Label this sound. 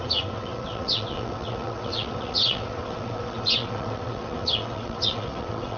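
animal call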